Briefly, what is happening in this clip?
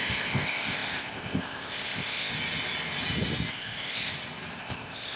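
Pillar drill press running and its twist bit cutting holes in a metal plate: a steady grinding noise with a shrill edge.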